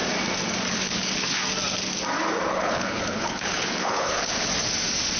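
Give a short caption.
Wet concrete pouring from an overhead distributor hopper onto the steel reinforcement of a precast slab mould: a steady crackling, rain-like hiss.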